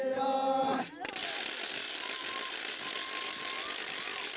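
A group of dancers' voices chanting together in held, pitched notes for about a second, cut off abruptly and replaced by a steady, loud hiss with faint thin tones under it.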